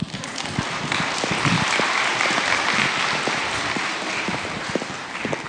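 Audience applauding, building about half a second in and fading near the end.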